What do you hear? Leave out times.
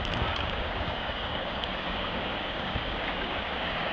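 Small river's water rushing steadily over and around a log jam of fallen trees.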